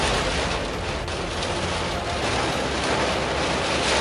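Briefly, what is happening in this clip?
Erupting volcanic vent giving off a steady rushing noise that swells and eases slightly.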